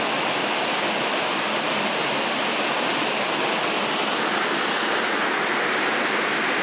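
Waterfall pouring into a rock-walled plunge pool: a steady rush of water.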